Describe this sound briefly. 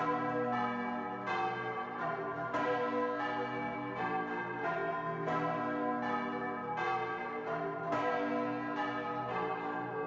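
Several large church bells of Bologna's San Pietro Cathedral being rung by rope together, heard up close inside the belfry.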